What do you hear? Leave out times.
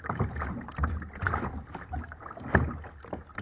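Choppy water slapping and sloshing against a kayak close to the microphone, in quick, irregular splashes.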